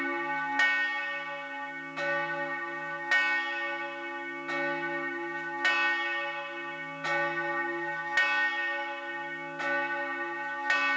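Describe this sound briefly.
The church bell 'Peter', tuned to C-sharp and cast in 1930 by the Fischer brothers in Trnava, swinging and tolling a funeral knell.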